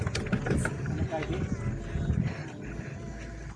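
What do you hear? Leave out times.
Mountain bike rolling over a rough concrete and dirt road: a heavy low rumble of road and wind noise, with many sharp clicks and rattles from the bike.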